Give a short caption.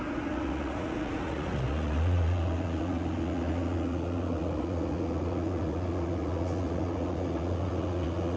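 Log truck's diesel engine running under load as the rig works in the mud.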